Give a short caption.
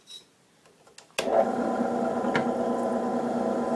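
A few faint clicks.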